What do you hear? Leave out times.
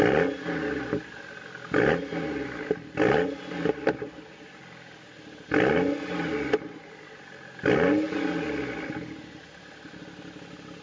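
BMW 135i's N55 turbocharged 3.0-litre inline-six, through a BMW Performance exhaust with the optional Y-pipe in place of the mid-box resonator, blipped in quick short revs from idle. About two dozen blips come in clusters, each rising sharply in pitch and falling back to idle.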